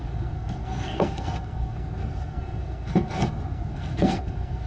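Kitchen knife slicing a tomato into wedges over a wooden cutting board: soft scraping cuts with a few sharp knocks as the blade meets the board, the loudest about a second in.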